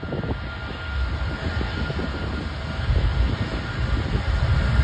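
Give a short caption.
American Airlines Boeing 777-200ER's twin Rolls-Royce Trent 892 engines at takeoff power: a deep rumble with a steady whine that grows steadily louder as the jet rolls down the runway. Cars pass on a road in front, adding tyre noise.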